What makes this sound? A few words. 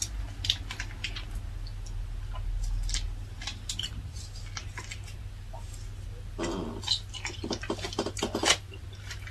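sauce packet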